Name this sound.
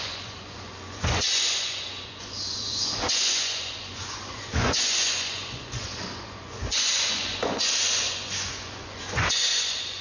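martial arts uniform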